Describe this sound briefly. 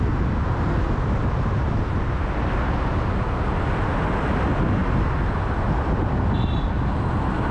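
Steady road and traffic noise from a moving vehicle in city traffic: a dense low rumble of tyres, engines and wind. Brief faint high tones come now and then.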